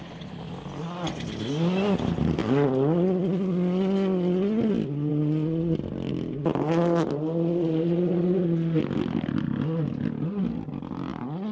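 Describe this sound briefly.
M-Sport Ford Fiesta Rally2's turbocharged 1.6-litre three-cylinder engine at full throttle on gravel, its pitch rising and falling over and over through throttle lifts and gear changes as the car approaches and passes.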